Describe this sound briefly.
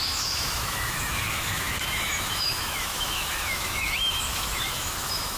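Outdoor ambience of several small birds chirping and singing in short, varied phrases over a steady low rumble.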